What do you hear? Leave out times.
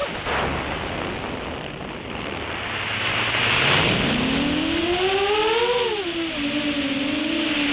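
Six-inch FPV quadcopter's 2407 brushless motors and props whining.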